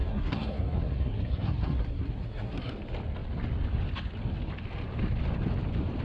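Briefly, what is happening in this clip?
Mountain bike descending a rough, rutted dirt trail: wind buffeting the microphone, with the bike rattling and the tyres knocking over bumps throughout.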